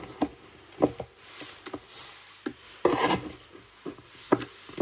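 Large kitchen knife cutting and scraping block chocolate on a wooden cutting board, in irregular short strokes with a few longer scrapes.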